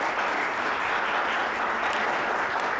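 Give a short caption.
Theatre audience applauding steadily.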